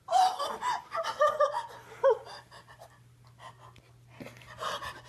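A woman's emotional outburst: breathy, gasping laugh-sobs in several loud short bursts in the first half, then softer breaths and whimpers.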